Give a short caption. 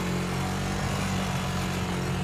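ATV engine revving up while riding.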